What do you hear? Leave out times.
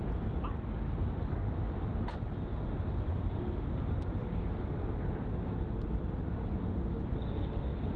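Murmur of a large outdoor crowd with faint scattered voices, over a steady low rumbling noise and a few light clicks.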